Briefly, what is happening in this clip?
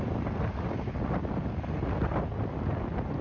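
Wind buffeting the microphone: a steady, loud rushing noise with a heavy low rumble.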